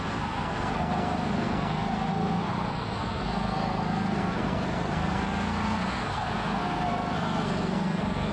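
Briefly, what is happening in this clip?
Go-kart heard from on board while lapping a track: the motor's pitch rises and falls again and again as it speeds up on the straights and slows into the corners, over steady road and wind noise.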